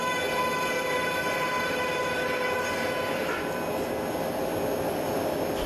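Brother Speedio U500Xd1 machining centre milling with a 16 mm end mill at 10,000 rpm under flood coolant: a steady pitched cutting whine with several overtones over a hiss of coolant spray. The higher overtones fade about three and a half seconds in.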